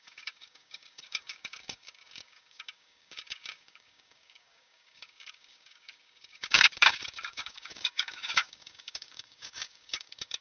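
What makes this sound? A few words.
metal parts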